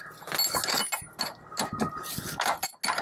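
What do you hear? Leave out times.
Steel line wrench clinking on the clutch line's flare nut as it is worked and repositioned: a string of irregular sharp metallic clicks and clinks.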